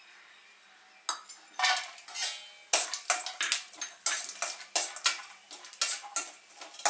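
Steel spatula scraping and clinking against a stainless-steel kadhai as pieces of dry coconut are stirred and dry-roasted in a little oil. It starts quietly, then about a second in a fast, uneven run of sharp metal scrapes and knocks begins and keeps going.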